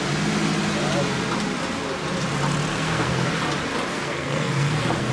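Street ambience: steady traffic noise with a low engine hum that swells and fades, and indistinct voices in the background.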